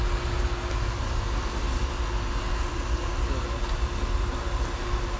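Steady low background rumble with a faint steady hum; no distinct handling sounds stand out.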